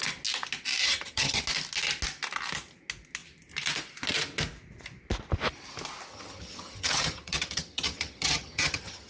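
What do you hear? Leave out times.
Clear plastic protective film being peeled off a new dishwasher's stainless steel front.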